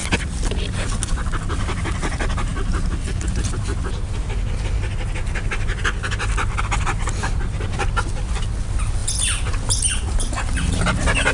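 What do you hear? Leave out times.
Poodles panting as they run and play.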